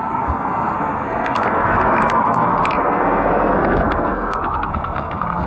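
Fat-tire e-bike rolling on asphalt: a steady rush of tyre noise and wind on the bike-mounted camera, with scattered sharp clicks and a run of small ticks near the end.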